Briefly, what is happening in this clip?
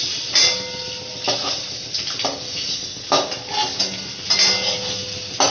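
Metal tongs scraping and clinking against an aluminium kadhai while turning peeled boiled eggs frying in hot oil with turmeric, over a steady sizzle.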